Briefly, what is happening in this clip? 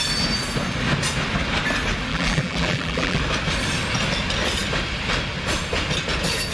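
Freight train of open-top wagons rolling past, the steel wheels clattering over the rail joints in a steady run of clicks.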